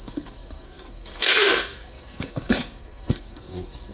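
Packing tape torn off a handheld tape dispenser in one short, loud rasp about one and a half seconds in, then a few light taps as the strip is pressed onto a cardboard box. A steady high insect drone runs underneath.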